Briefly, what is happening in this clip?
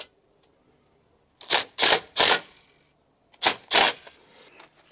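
Sharp metallic clicks and knocks in a few short clusters as a steel mounting bracket is screwed to a brick wall with a cordless drill/driver.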